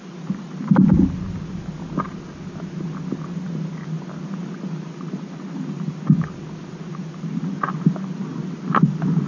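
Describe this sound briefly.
Muffled underwater sound picked up by a camera below thin lake ice: a steady low hum with scattered dull thumps and faint clicks.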